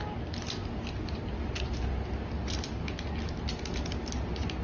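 Scattered small plastic clicks from a Transformers Masterpiece MP-26 Road Rage figure's parts and joints as the rear of the toy car is split apart during transformation.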